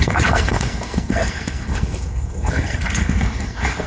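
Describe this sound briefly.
Two dogs scuffling over a frisbee in deep snow close by.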